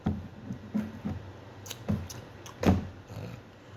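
A man gulping beer from a pint glass: a series of short swallows, the loudest about three seconds in.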